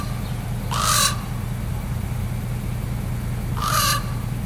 Soundscapes > Nature
Raven on Main Street
A loquacious raven perched on the bed of an idling pick-up truck parked at the corner of Main and Front Streets in Whitehorse, Yukon. Recorded in mono on an iPhone Xr on October 1, 2025.